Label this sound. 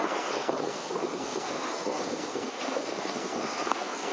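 snowboard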